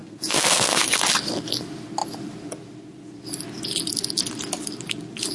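Close crunching and crackling noises: a loud burst about half a second in, then a run of smaller crackles from about three and a half seconds in.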